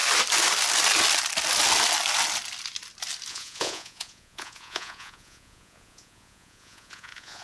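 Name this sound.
packaging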